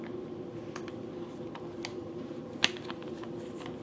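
Small clicks and taps of hands handling a microphone mount adapter on a stand's bar, with one sharper click about two and a half seconds in, over a faint steady hum.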